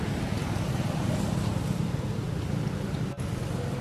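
Steady low rumbling outdoor background noise, cut by a brief dropout about three seconds in.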